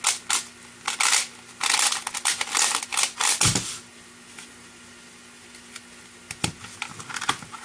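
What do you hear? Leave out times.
Freshly tensioned DIY 3x3 Rubik's cube turned fast in a speed solve: rapid clicking and clacking of the plastic layers in quick runs with short pauses.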